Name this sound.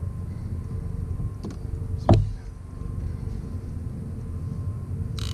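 fishing reel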